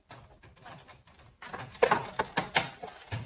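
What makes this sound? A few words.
plastic parts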